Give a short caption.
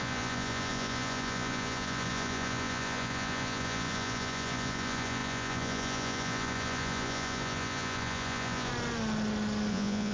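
Electric brushless motor (NTM 2836 1200kv) spinning a 10x5 APC propeller on an FX-61 Phantom flying wing in flight: a steady droning whine.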